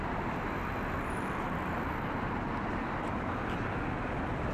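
Steady background noise of a busy city street, an even wash with no clear voices standing out.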